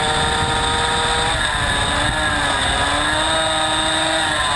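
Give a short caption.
Derbi GPR125 motorcycle engine running hard at speed, heard from the swing arm.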